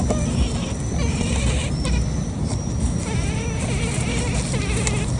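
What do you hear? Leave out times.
A baby monkey crying in wavering calls, over rustling grass and a steady high insect buzz.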